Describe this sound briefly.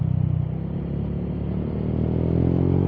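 Honda Click 125i scooter's single-cylinder engine running under way.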